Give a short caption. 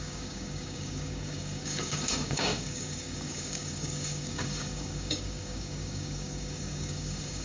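Eggplants charring directly over a gas burner, their skins sizzling over a steady hiss and low hum. A few sharp clicks of metal tongs against the stove grate as the eggplants are turned.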